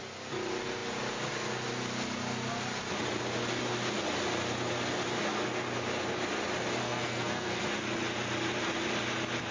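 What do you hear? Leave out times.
Outboard motor driving a motorboat at speed.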